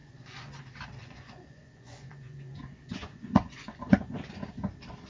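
Light clicks and knocks of a metal bolt and screwdriver against the plastic pulsator hub of a top-loading washing machine as the bolt is set in place. The taps come in the second half, with two sharper knocks.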